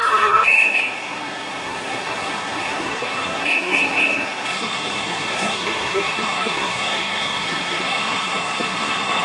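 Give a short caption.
Fire engines and city traffic.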